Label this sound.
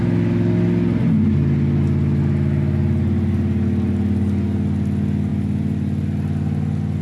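thunder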